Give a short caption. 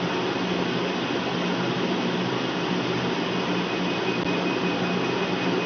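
Electric sewing machine running steadily as fabric is stitched.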